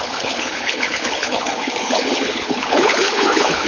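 Running water trickling steadily, a little louder about three seconds in.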